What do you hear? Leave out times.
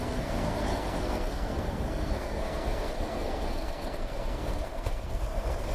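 Heavy wind noise and distortion on the motorcycle-mounted camera's microphone while riding, with the motorcycle's engine running underneath.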